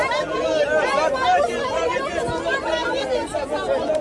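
A crowd of people talking over one another loudly, many voices at once with no single speaker standing out.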